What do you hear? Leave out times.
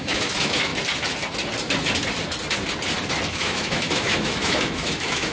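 Hailstorm: a dense, steady clatter of many hailstones, some of them big, striking wet gravel and concrete.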